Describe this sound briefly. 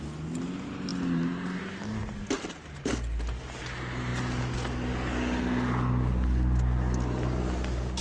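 A car engine running.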